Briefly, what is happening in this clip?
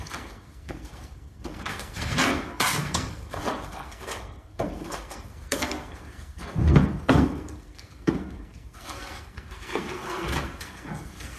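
Steel filling knife scraped across a plaster wall in repeated strokes, spreading filler over flaking paint.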